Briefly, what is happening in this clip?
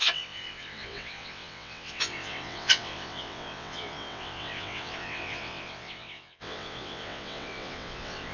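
Outdoor rural ambience: birds chirping, with occasional sharp clicks and knocks.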